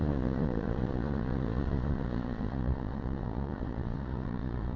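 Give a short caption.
Cars of a manifest freight train rolling along the rails with a steady rumble of steel wheels.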